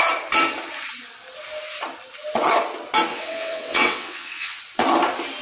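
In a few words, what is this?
spatula and pan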